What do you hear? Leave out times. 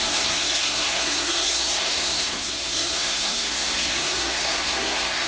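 Pull-out kitchen sink sprayer spraying water onto uncooked short-grain sticky rice in a plastic bowl.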